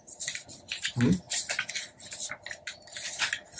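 Sheets of paper being handled, folded and creased by hand: soft rustles, crinkles and scrapes of paper sliding on a tabletop, with one louder, dull sound about a second in.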